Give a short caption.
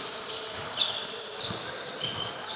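Basketball bouncing on a court during play, with short high squeaks scattered throughout and a few dull thumps.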